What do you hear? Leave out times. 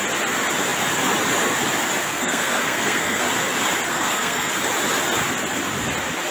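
Fast floodwater rushing through a street: a loud, steady rushing of turbulent water.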